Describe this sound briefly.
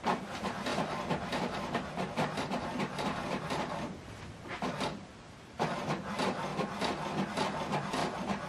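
HP DeskJet 2820e inkjet printer printing a page.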